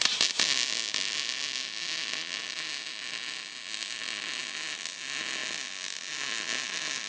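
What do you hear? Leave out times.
MIG welder arc crackling and hissing as one long continuous bead is run to build up metal on a steel part.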